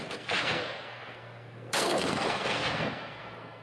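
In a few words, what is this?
rifle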